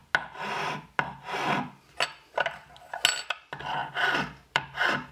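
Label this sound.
file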